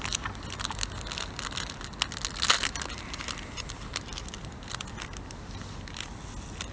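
Small plastic bait packet crinkling and rustling in the hands as it is opened and foam bait pellets are picked out: a string of short, uneven crackles.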